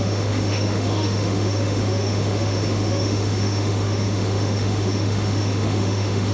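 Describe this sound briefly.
Steady drone of a C-130J Super Hercules's turboprop engines and propellers heard inside the cargo hold in flight.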